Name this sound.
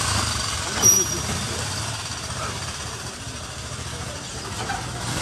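engine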